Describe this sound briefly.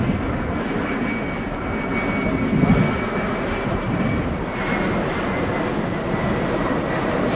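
Ferry Mega Express Two's diesel engines running as the ship passes close by.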